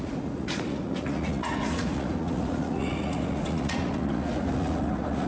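Cowboy CB4500 heavy-duty leather sewing machine: a steady low hum with a few sharp metallic clicks as two layers of saddle skirting leather are set under its presser foot.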